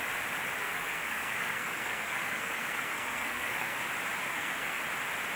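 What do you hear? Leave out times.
River water flowing, a steady, even rush.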